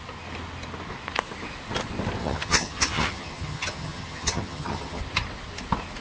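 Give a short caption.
Irregular sharp metallic clicks and clinks of a hand wrench working loose the two 8 mm bolts that hold a scooter's starter motor.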